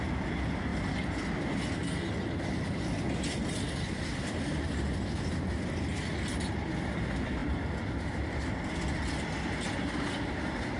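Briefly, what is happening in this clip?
Loaded freight train of covered hopper wagons, about 2000 tons, rolling past close by with a low rumble of wheels on rails.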